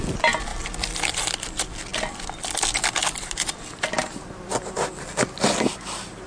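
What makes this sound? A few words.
food preparation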